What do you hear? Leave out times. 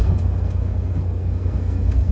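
Fishing boat's engine running at idle: a steady, low rumble.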